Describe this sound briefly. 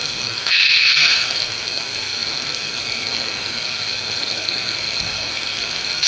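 Sound decoder of a Trix model of the 050 TA 23 steam tank locomotive, playing through its small loudspeaker.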